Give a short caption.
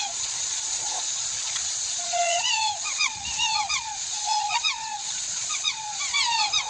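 Waterfowl calling.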